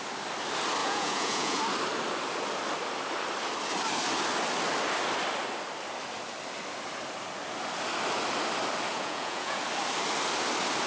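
Sea surf breaking at the shoreline and washing up the sand in a continuous rush, swelling and easing in long surges.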